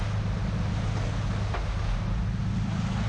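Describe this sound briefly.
Sport-fishing boat's engine running at a steady drone, under the rushing of its wake water and wind on the microphone.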